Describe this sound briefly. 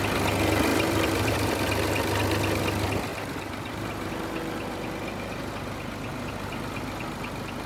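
Scania P340 truck's diesel engine idling steadily.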